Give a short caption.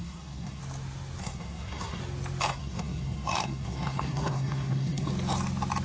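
Small clicks and rattles of bullet-connector terminals and wire leads being handled and pushed together.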